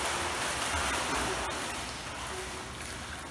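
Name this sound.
water splashing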